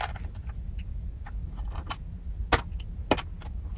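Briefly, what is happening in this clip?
Knife blade scraping and prying along the seam of a plastic cassette shell, making faint, scattered clicks and scratches as the sealed halves are worked apart.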